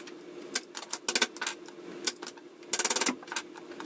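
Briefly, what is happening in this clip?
Irregular sharp clicks and taps of hand tools working chicken wire on a wooden frame, some loud and some in quick pairs, over a faint steady hum.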